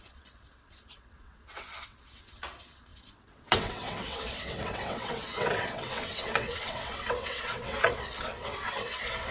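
Kitchen cooking sounds: soft scrapes and rubs of utensils, then a sharp click about three and a half seconds in followed by a steady crackling hiss with small ticks.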